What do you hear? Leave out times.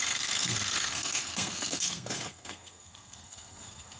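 Battery-powered motorized Thomas & Friends toy engines running on plastic track: a steady whirring of small electric motors with clicking and rattling wheels.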